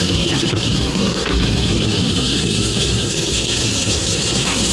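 Water running and spraying steadily into a bass boat's livewell, a hissing splash, with a few light knocks from handling around the compartment.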